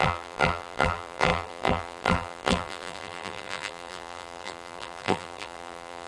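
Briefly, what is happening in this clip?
Wood knocking on wood.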